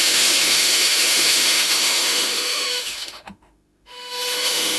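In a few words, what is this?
RC car motor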